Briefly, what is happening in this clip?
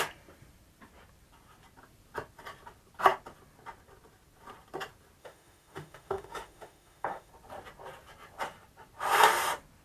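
Carbon wing joiner tubes sliding through the sleeves of a foam flying-wing's centre section, the foam parts rubbing and scraping on a wooden workbench.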